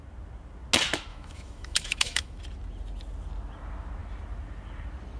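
Stoeger XM1 S4 Suppressor, a suppressed .177 (4.5 mm) PCP air rifle, firing a single shot about a second in, followed about a second later by a short run of quick clicks.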